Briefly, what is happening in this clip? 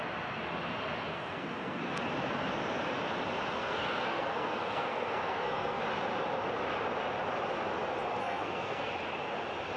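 Boeing 787-8 airliner's Rolls-Royce Trent 1000 turbofans at take-off thrust.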